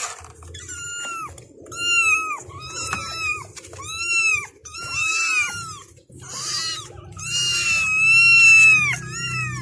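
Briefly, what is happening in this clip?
Several young kittens mewing over and over, calling for their mother in short, high calls that rise and fall.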